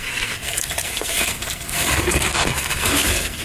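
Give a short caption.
Irregular scraping, clinking and crunching as a freshly pit-fired clay vessel is pried out of its fire pit with two sticks and pushed over coals and gravel.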